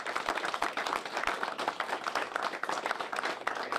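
Audience applause: many people clapping in a dense, steady patter that welcomes a speaker.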